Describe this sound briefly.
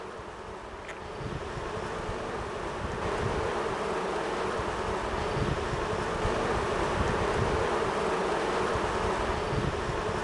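Honeybees buzzing around their hives in a steady swarm drone, fading in from silence and growing gradually louder before holding steady.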